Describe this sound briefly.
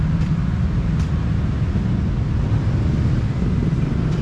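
Steady low rumble of city road traffic.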